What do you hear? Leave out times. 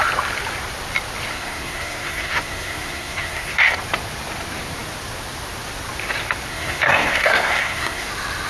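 A big hooked carp splashing at the water's surface as it fights on the line. There are three bursts of splashing.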